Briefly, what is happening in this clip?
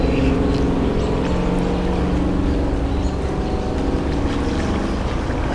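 A steady low drone runs over the noise of shallow river water flowing over rocks.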